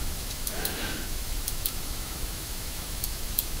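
Several faint, sharp computer mouse clicks, spaced irregularly, over a quiet room background.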